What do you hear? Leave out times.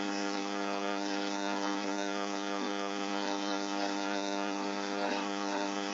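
Steady electrical mains-type hum from the recording setup, a buzzing tone with many overtones. A few faint, brief sounds rise out of it now and then.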